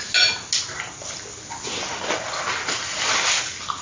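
A metal fork clinking and scraping on a china dinner plate: three sharp clinks in the first second, the second the loudest, then fainter scraping and ticks.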